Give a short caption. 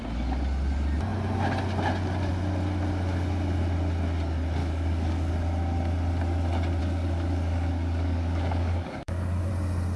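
Diesel engine of a heavy construction machine running steadily at a low pitch.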